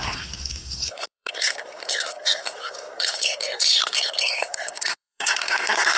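Water splashing and dripping with scattered knocks as a large block of ice is washed down and handled on wet ground. Near the end comes a fast run of clicks.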